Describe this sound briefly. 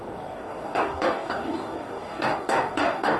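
Mallet striking a chisel into limestone during hand stone carving.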